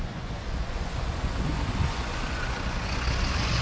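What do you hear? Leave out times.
Single-deck city bus driving past close by, its engine running over the rumble of street traffic and growing louder as it passes.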